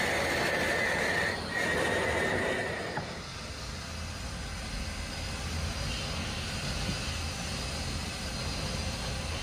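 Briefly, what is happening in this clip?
Workshop machinery.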